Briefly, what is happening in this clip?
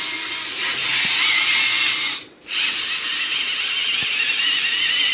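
Small LEGO Mindstorms EV3 electric motors and their plastic gear trains whirring as a LEGO robotic arm drives its joints. The whine rises and falls in pitch as the motors speed up and slow down, and it stops briefly between moves.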